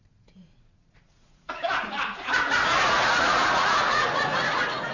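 Sitcom laugh track: a crowd of audience laughter breaks out a little under two seconds in, stays loud and dies away near the end.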